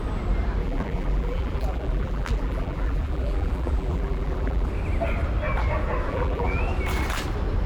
Ascolto il tuo cuore, città. I listen to your heart, city. Chapter LXVIII - Walk in reopened Valentino park in the time of COVID19: soundwalk
"Walk in reopened Valentino park in the time of COVID19": soundwalk
Chapter LXVIII of Ascolto il tuo cuore, città. I listen to your heart, city
Wednesday May 6th 2020. San Salvario district Turin, to reopened Valentino park and back, fifty seven days (but thid day of Phase 2) of emergency disposition due to the epidemic of COVID19
Start at 4:39 p.m. end at 5:36 p.m. duration of recording 56’’40”
The entire path is associated with a synchronized GPS track recorded in the (kmz, kml, gpx) files downloadable here:
Piemonte, Italia, 6 May 2020